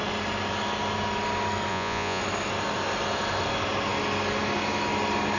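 Fendt IDEAL 10T combine harvester running steadily as it cuts and threshes wheat: a constant machinery drone with steady humming tones and a faint higher whine.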